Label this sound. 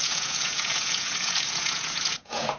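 frying potatoes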